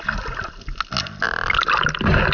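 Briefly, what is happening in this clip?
Underwater sound of the sea picked up by a diver's camera: a steady water hiss full of small crackling clicks, with louder bursts of bubbling, rushing water several times as the diver moves.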